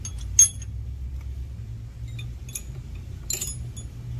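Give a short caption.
Metal tooling clinking and tapping against the cast-iron cylinder head and its fixture as a pilot rod is handled and set into a valve guide hole.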